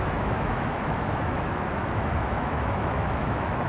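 Steady outdoor background noise: an even hiss and low rumble of the kind distant traffic gives, with no distinct events.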